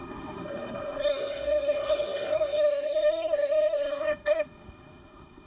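Steam locomotive whistle: one long steady blast of about three and a half seconds, then a short toot just after it cuts off, over the faint running of the train.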